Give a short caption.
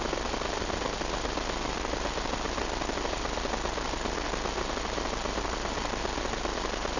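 Steady static hiss with a thin high-pitched whine in it, unchanged while the motor is throttled back: noise from the audio channel of a 1.2 GHz analog FPV video link rather than any sound from the aircraft.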